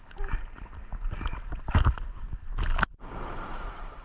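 Seawater sloshing and splashing against a camera held at the surface, with irregular noisy surges from small waves. The sound cuts out sharply for a moment about three seconds in.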